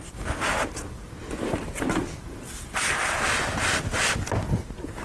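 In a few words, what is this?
soft top fabric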